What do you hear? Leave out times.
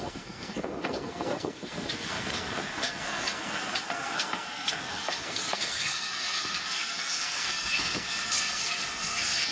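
GWR Large Prairie 2-6-2T tank steam locomotive 5199 rolling slowly past at close range, with wheels clicking and clanking over the rail joints and a steady hiss.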